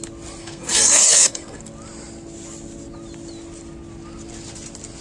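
A brief, loud rustle about a second in as a thin sheet is handled and spread over a set trap, over a faint steady hum.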